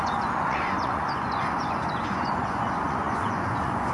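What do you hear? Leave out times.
Small birds singing, a rapid run of short, high, falling chirps, over a steady outdoor hiss.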